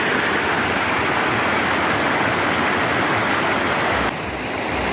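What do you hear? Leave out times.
Small waterfall rushing steadily as water pours through a gap in a stone weir and runs down over granite rock slabs.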